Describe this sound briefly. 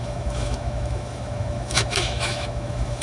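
Polystyrene foam block crackling and clicking as it is slid across the cutter table through the hot wire.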